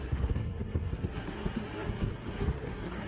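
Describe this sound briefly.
Wind buffeting the microphone of a camera on a road bicycle riding at about 43 km/h, a loud, steady rush with gusty low flutter.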